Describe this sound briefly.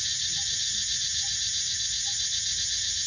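Loud, steady high-pitched shrilling of an insect chorus.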